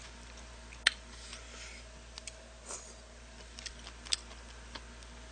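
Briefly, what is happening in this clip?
A person eating a bowl of jjamppong noodle soup with chopsticks. A few short slurps of noodles and scattered sharp clicks of chopsticks on the dishes sound over a steady low electrical hum.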